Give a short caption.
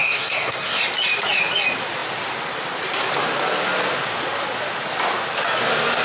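Street-side ambience at an outdoor food stall.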